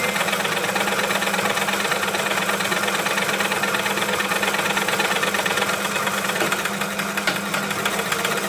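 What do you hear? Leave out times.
Elnalock L4 four-thread overlocker running steadily under the foot pedal, overlocking the edge of a fabric strip as a first test seam after being threaded from scratch.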